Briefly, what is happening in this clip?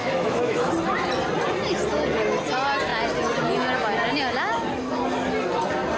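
Chatter of many people talking at once: a hubbub of overlapping voices with no single clear speaker.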